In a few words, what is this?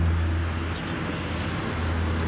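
condenser handling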